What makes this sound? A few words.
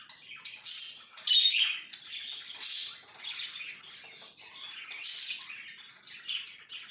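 budgerigar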